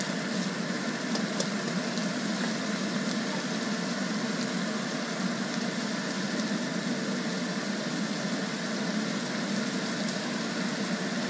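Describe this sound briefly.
Baby scallops and sliced onion sizzling steadily in hot oil in a wok, with a few short taps and scrapes of a plastic spatula stirring them.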